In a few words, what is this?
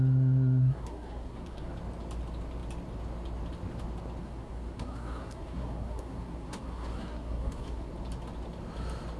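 computer keyboard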